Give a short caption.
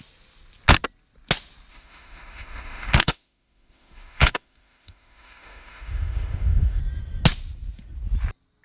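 Rifle shots fired in rapid strings.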